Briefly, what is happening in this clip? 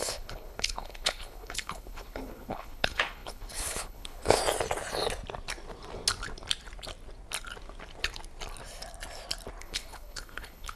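Close-miked eating sounds of snail curry and rice being eaten.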